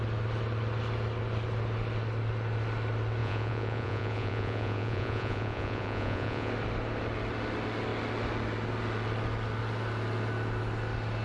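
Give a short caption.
Big farm tractor's diesel engine running steadily under load while pulling a plow.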